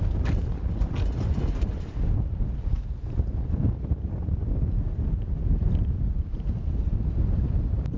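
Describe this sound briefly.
Wind in a force four to five breeze blowing across the microphone on a moored yacht's deck, a loud low rumble that rises and falls with the gusts.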